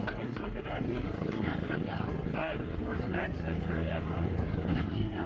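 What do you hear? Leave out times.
Small gasoline engine of a Tomorrowland Speedway ride car running steadily under way, with voices and laughter over it.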